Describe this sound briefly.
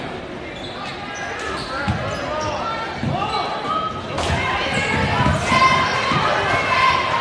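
A basketball bouncing on a hardwood gym court during play, with shouting and chatter from players and spectators echoing in the large hall.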